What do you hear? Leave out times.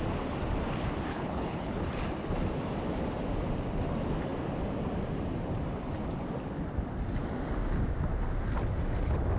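Shallow surf washing over sand, with wind rumbling on the microphone.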